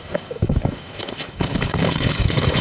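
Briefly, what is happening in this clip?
Irregular sharp plastic clicks and knocks as wiring connectors are unplugged from a car door.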